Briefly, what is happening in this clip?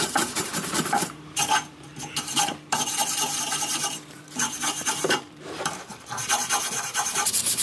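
Wire brush scrubbing rust off the tubular frame of an old iron chair in rapid back-and-forth rasping strokes. The scraping stops short for a moment several times.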